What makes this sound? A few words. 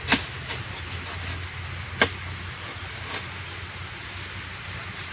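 clicks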